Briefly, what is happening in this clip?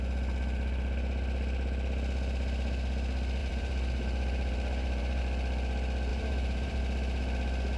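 Buggy engine idling steadily, a constant low drone with no revving.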